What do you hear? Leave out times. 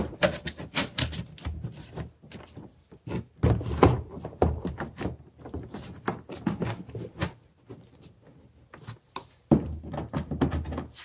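Irregular thunks, knocks and scraping from a small 12 V lead-acid battery being handled and fitted into a plastic kayak hull through a deck hatch, with the rustle of its wiring.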